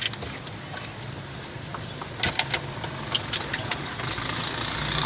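Busy street background with a steady engine hum from passing traffic, broken by scattered sharp clicks and taps. A louder, steady low engine hum builds up near the end.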